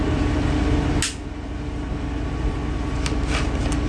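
Steady hum from a small electric machine, cut off by a sharp click about a second in. Light clicks and rustles come from handling test packets and equipment on the table.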